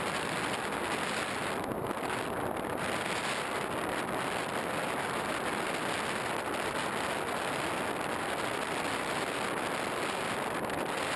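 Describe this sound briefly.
Steady loud rush of airflow and motor noise picked up by a GoPro riding on an X8 FPV plane in flight, with a thin high-pitched whine running under it.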